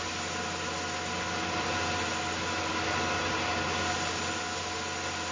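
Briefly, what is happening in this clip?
Tormach 1100 CNC mill spindle running with a small end mill cutting an aluminium part on the rotary fourth axis: a steady spindle whine made of several held tones over a spray hiss.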